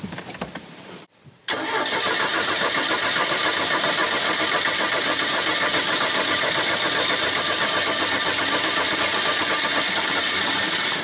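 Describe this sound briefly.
Bayliner boat's inboard engine, run on flushing muffs, starting and running steadily. It is test-running after its cracked block was patched with JB Weld.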